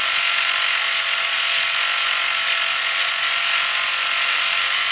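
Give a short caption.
Multi-needle embroidery machine running steadily as it stitches an inside quilting pattern, an even mechanical buzz from the needle drive with the hoop shifting under the needles.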